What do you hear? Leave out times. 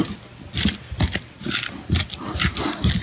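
A kitchen utensil knocking and scraping against a bowl as guacamole is mixed.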